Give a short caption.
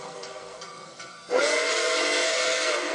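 Nickel Plate Road 765, a 2-8-4 Berkshire steam locomotive, sounding its steam whistle: three long blasts.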